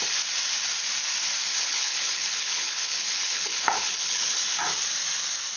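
Onions and boiled sweet potato chunks sizzling steadily in hot oil in a frying pan, while a wooden spatula stirs them, scraping the pan a few times.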